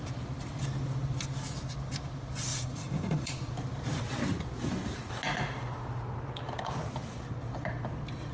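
Wooden clicks and knocks as the drawers and locking tabs of a kiri-wood chest are handled, the loudest a sharp knock about five and a half seconds in, over a steady low hum.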